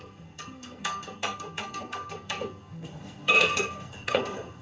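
Long plastic paddle knocking and clinking against the inside of a large glass jar as liquid is stirred: a quick run of light clinks with the glass ringing faintly, then two louder clatters near the end.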